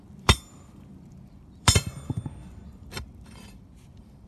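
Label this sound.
shovel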